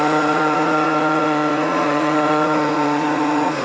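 A 2007 Ryobi handheld gas leaf blower's two-stroke engine is held at full throttle, running at a steady high pitch. Near the end the throttle is let off and the revs drop. It is running well on its new fuel lines, with old fuel still being cleared through the carburetor.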